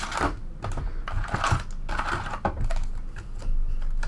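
Wrapped trading-card packs being pulled out of a cardboard hobby box and set down in stacks on a table: faint, irregular taps and light rustles.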